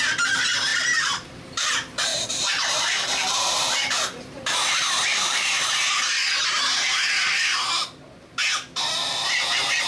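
Squealing, squawking reed sounds blown through a saxophone mouthpiece held to the lips, in rough bursts broken by short pauses, the longest about eight seconds in.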